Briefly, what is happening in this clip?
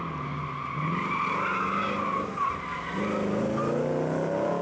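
Triumph Stag with a 3.5-litre fuel-injected V8 driven hard uphill.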